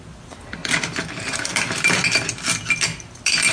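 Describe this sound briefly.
Small metal engine parts clinking and rattling against each other in a metal parts tray as they are picked through by hand.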